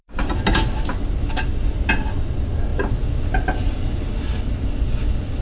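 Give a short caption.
Banana oat pancake sizzling in a nonstick frying pan, with a slotted spatula scraping and clicking against the pan as it slides under the pancake.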